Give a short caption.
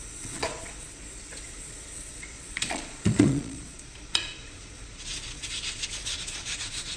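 Chapati cooking on a flat griddle (tawa): scattered light taps and scrapes as a wooden spatula presses and turns the bread on the pan.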